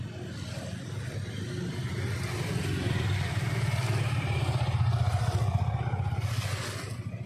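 A motor engine passing by, with a low rumble that grows louder to a peak a little past the middle and fades near the end.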